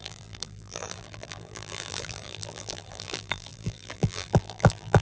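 Snail shells clicking and rattling lightly on a wire grill rack as they are set down on it. About three and a half seconds in, a run of regular dull knocks starts, about three a second, growing louder.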